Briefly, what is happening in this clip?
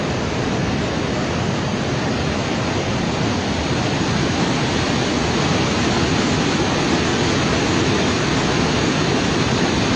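Water pouring through open dam spillway gates, a steady, unbroken rushing noise.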